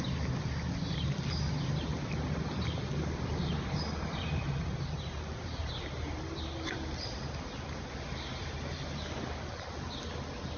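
A cat eating wet food, with soft chewing and smacking up close. Small birds chirp in short repeated notes throughout, and a single sharp click sounds about two-thirds of the way through.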